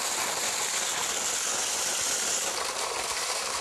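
Muddy water gushing steadily out of the flush pipe of a sand filter for drip irrigation, a continuous rush of splashing water: the filter is being backwashed to flush out the dirt caught in its sand.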